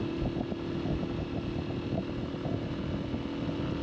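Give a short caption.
Motorcycle engine running steadily at riding speed, with a rush of wind and road noise.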